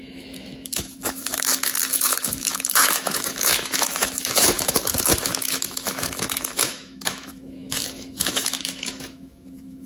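The wrapper of a Panini Prizm football card pack being torn open and crumpled in the hands: dense, crackly crinkling for several seconds. Shorter crinkles follow as the cards are pulled out, and it quiets near the end.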